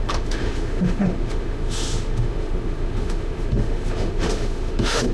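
Trading cards and a shrink-wrapped card box being handled on a tabletop: scattered light taps and clicks, a brief rustle about one and a half seconds in and a soft knock about three and a half seconds in, over a steady low room hum.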